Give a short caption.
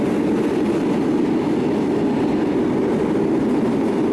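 Renfe class 450 double-deck electric multiple unit running past along the platform: a steady rumble of the moving train.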